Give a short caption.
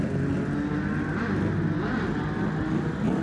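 High-performance sports car and sportbike engines revving hard and accelerating past.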